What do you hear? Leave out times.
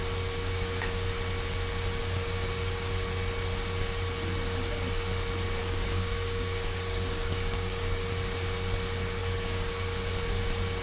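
Steady electrical hum and hiss with a constant mid-pitched tone: the background noise of a webcam recording.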